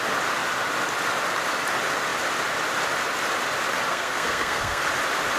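A steady, even hiss with no bird calls.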